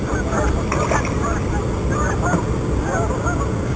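A flock of geese honking, many short calls overlapping one another, over a steady low rumble.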